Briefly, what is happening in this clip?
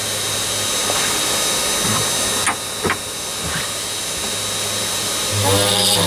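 A Machifit 500W ER11 spindle motor runs with a steady hum and a high whine while its drill bores sideways into a metal bar held in the lathe chuck.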